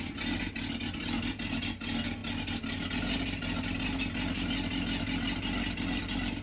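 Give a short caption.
Boat's V8 sterndrive engine running loud and steady on its trailer, exhausting through twin transom pipes with cooling water fed by a garden hose, on its first run after winter layup.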